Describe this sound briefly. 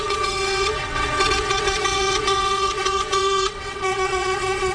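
Lorry horns sounding in long, steady, overlapping blasts as a convoy of truck tractor units drives past, over the low rumble of their diesel engines.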